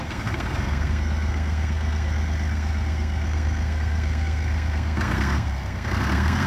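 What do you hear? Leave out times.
Universal 453 DT loader tractor's diesel engine running steadily.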